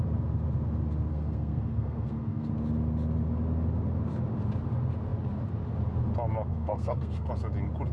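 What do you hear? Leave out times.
Cabin sound of a Volkswagen Golf Mk5 GTI Edition 30 with its 2.0-litre turbo four-cylinder pulling along at low speed: a steady low drone of engine and road noise.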